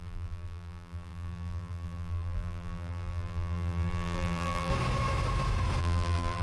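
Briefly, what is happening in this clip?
Container freight train passing over a level crossing.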